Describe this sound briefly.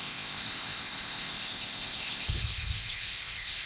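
Night chorus of crickets and other insects: a steady high-pitched trill with rapid pulsed chirps coming and going over it.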